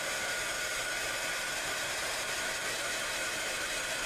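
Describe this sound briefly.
Handheld hot-air dryer blowing steadily, an even rushing hiss with a faint steady whine, as it dries wet acrylic paint on the edge of a box canvas.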